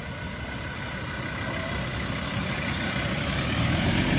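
Low rumble of a motor vehicle's engine, growing louder toward the end.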